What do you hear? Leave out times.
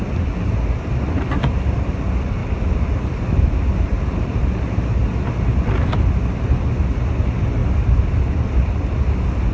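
Steady low rumble of a car's engine and road noise heard inside the cabin.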